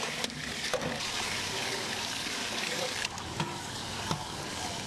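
Tap water pouring into a stainless-steel sink full of water, with a hand sloshing sliced vegetables and carrot strips around as they are rinsed.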